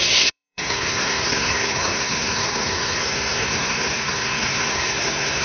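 Water poured from a mug into a hot pressure cooker of frying chicken and tinda, sizzling briefly. It cuts off abruptly under half a second in, and a steady, even hiss with a faint hum follows.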